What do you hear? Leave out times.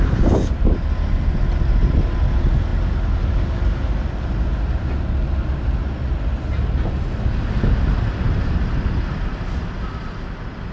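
Diesel engine of an asphalt paver running steadily amid passing road traffic, with a few short sharp clicks.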